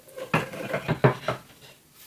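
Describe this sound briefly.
Corrugated plastic pop tubes being handled and set onto a wooden marble-run ramp.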